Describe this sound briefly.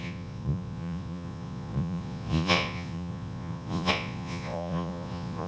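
Kitchen knife slicing small cucumbers on a wooden cutting board.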